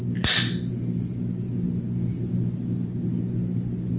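A single sharp metallic click about half a second in, as a Cold Steel Ti-Lite folding knife's blade snaps into place in the hand.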